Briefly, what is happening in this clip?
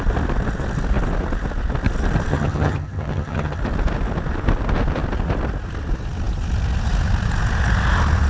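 Driving noise from a small camera taped to the bonnet of a moving air-cooled VW Beetle: wind buffeting the microphone over a steady low rumble of car and road.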